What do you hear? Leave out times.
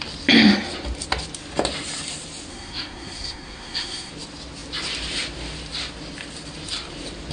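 Soft rubbing, rustling and light taps of hands folding and pressing a sheet of pastry dough on a granite countertop.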